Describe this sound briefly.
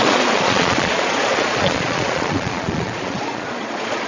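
Small waves washing in at the water's edge.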